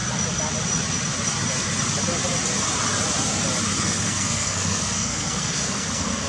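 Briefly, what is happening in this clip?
Steady outdoor background noise: a low rumble like distant road traffic, with indistinct voices and a thin, steady high-pitched whine over it.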